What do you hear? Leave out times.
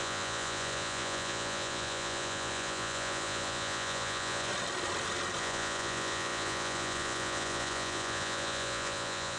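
Honda Ridgeline's 3.5-litre V6 idling steadily with the power steering pump running and the reservoir cap off to let air out of the system after a power steering O-ring replacement.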